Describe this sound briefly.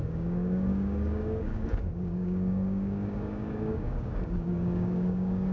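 Streetstock race car's engine at full throttle, heard from inside the cabin, revving up in pitch several times and dropping back between.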